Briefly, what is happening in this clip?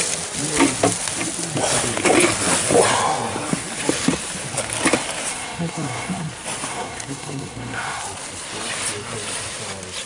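A bundle of dry grass rustling and crackling as hands twist and press it into a tinder nest.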